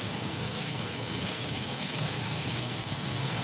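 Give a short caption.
Chopped capsicum, peas and onion sizzling steadily as they sauté in butter in a nonstick pan, stirred with a wooden spatula.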